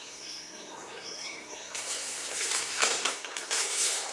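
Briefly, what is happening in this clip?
High insect chirping repeating steadily.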